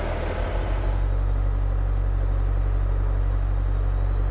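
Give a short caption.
Narrowboat's diesel engine running at cruising speed, a steady low throb heard from aboard the boat.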